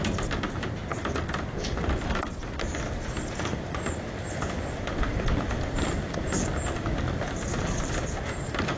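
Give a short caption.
Rain falling steadily, with drops pattering and ticking on the camera's cover and a few sharp, loud drop taps.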